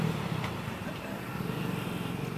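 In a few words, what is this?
vehicle engine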